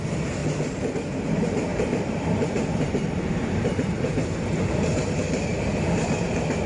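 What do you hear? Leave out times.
Freight train wagons, boxcars and open gondolas, rolling past close by: steel wheels running on the rails in a steady, loud rumble.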